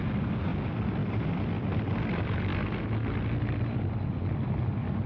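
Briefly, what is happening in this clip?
Several Avro Lancaster bombers' four-engine, Rolls-Royce Merlin propeller drone as the aircraft taxi on the airfield. The loud, steady drone swells and fades as individual aircraft pass close by.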